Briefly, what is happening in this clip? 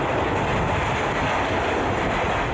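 Boeing 737-800 jet airliner on its landing run.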